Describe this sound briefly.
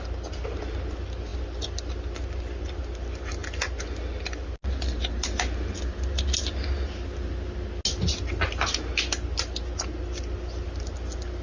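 Scattered faint crinkles and sharp clicks of clear plastic tape and a glitter-filled tape squishy being handled and squeezed by fingers, over a low steady hum.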